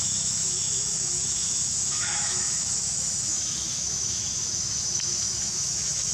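Steady outdoor background: an even, high-pitched insect drone over a low rumble.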